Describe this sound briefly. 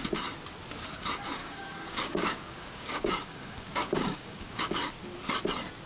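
Meat cleaver chopping cooked cow tripe on a wooden chopping board.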